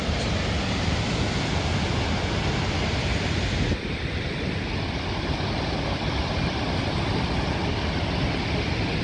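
Steady rushing of Horseshoe Falls at Niagara, a dense low noise of heavy falling water, mixed with wind buffeting the microphone. About three and a half seconds in it turns slightly duller and quieter.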